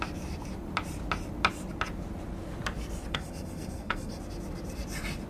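Chalk writing on a chalkboard: irregular sharp taps as the chalk strikes the board, with a short scraping stroke a little after four and a half seconds in.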